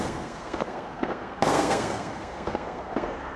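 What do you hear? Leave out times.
A 12-shot consumer firework cake (Atomic Cannon) firing: the lit fuse hisses briefly.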